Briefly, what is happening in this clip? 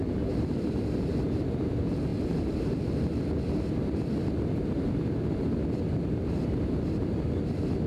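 Steady low roar inside the cabin of an Airbus A319 climbing after takeoff: jet engine and airflow noise heard from a window seat.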